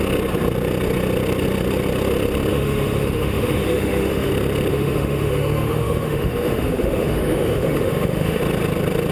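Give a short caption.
Go-kart engine running at a fairly steady pitch as the kart drives on snow, heard close up from a camera mounted on the kart.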